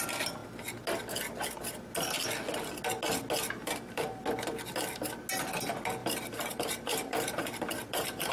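A utensil stirring a thick miso glaze in a stainless steel saucepan, scraping and clinking irregularly against the pot's sides and bottom.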